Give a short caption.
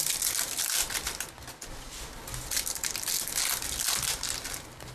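Bowman University Chrome trading-card pack wrappers crinkling and tearing as packs are opened by hand, in irregular bursts with short pauses.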